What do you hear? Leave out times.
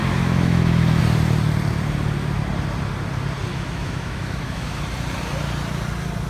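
A motor vehicle's engine passing by.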